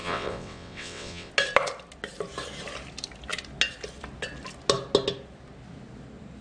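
A spatula stirring pieces of cooked beef in a thick masala in a stainless-steel pot, with wet squelches and sharp knocks and scrapes against the metal sides. The stirring stops about five seconds in.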